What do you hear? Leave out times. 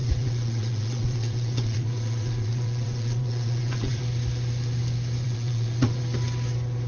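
Diced onions sizzling in oil in an Instant Pot's stainless steel inner pot on the sauté setting, stirred with a silicone spatula, with a few light knocks of the spatula against the pot.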